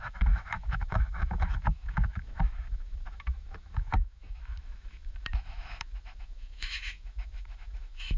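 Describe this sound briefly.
Knocks, scrapes and splashing as the homemade plywood RC boat is handled and pushed off into the water, heard through the GoPro screwed to its deck.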